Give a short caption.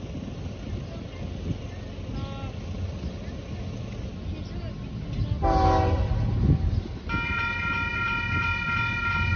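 Union Pacific diesel locomotives approaching with a gravel train.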